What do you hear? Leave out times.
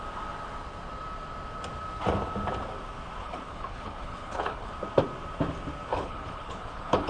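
Metal clicks and clanks of pliers working at the pivot of a steel windshield wiper linkage.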